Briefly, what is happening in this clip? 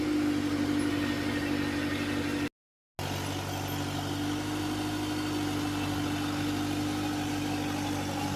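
Kubota DC-105X rice combine harvester's diesel engine and machinery running steadily at close range.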